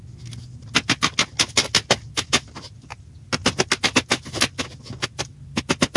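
Rapid light hammer taps on a Model T rear wheel hub, in runs of about seven sharp strikes a second with short pauses between runs, working a stuck wooden-spoked wheel loose from the hub.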